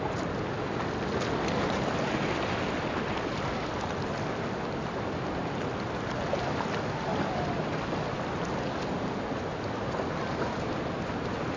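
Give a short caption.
Ocean surf washing onto the beach.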